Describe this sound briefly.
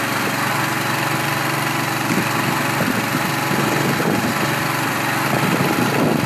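Kohler 25 hp gas engine running steadily, driving a small 25-cubic-foot feed mixer as its drum tumbles a load of hay.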